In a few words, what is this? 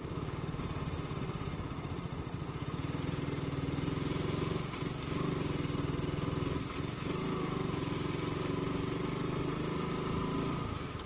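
motorcycle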